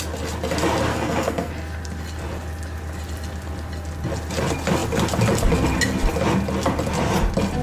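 Wire balloon whisk beating cake batter in a glass bowl by hand: a quick run of clicks and scrapes as the wires hit the glass, a little louder from about halfway through.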